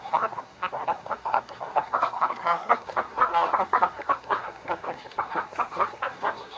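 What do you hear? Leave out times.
A flock of domestic ducks quacking in rapid, overlapping short calls, with a hen clucking among them.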